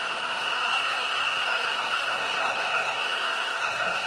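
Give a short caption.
Triumph Tiger 800 XRT's three-cylinder engine being started.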